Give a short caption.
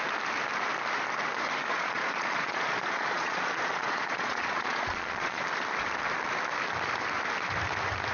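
Audience applauding.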